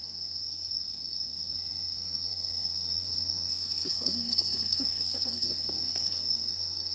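Night insects trilling in one unbroken high-pitched drone, over a steady low hum.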